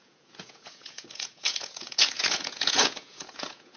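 Crimped paper wrapper of a baseball card pack crinkling and being torn open by hand. The tearing and crinkling start about half a second in, are loudest in the middle, then fade to a few softer crinkles.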